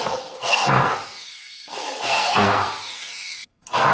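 Corded electric drill run in three short bursts as it works into a wooden 2x4 at a metal brace, the motor whine falling away as each burst ends.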